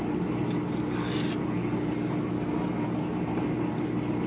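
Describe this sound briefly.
Kitchen knife slicing a tomato on a cutting board.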